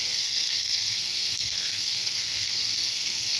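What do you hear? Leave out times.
Red lentil and chickpea-flour fritters shallow-frying in hot oil in a cavity pan: a steady sizzle with many small crackles and pops.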